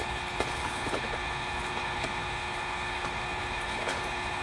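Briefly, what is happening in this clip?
Steady electrical hum with a few faint scattered clicks and taps.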